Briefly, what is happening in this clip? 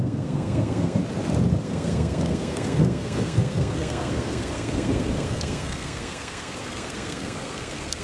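Thunderstorm.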